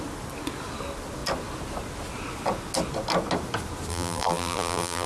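Hand screwdriver driving a fixing screw, with irregular sharp clicks and taps of the tool against the plastic and metal fittings, about eight in all.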